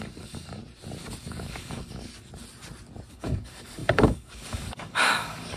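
Close-up rustling and bumping as a cat presses against the recording phone and shifts on loose sheets of paper, with a few sharp knocks of the phone being handled partway through and a short louder rustle near the end.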